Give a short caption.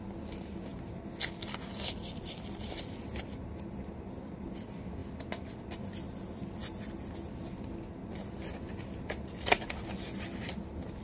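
Hands tearing and pulling open a small taped cardboard mailer: irregular rustling and crinkling of paper and cardboard.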